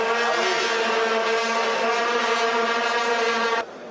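A horn blown in one long, loud, steady note that cuts off suddenly near the end.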